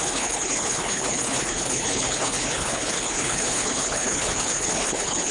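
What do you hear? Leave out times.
Steady drone of an idling police SUV engine in an enclosed garage, with a thin steady high whine above it.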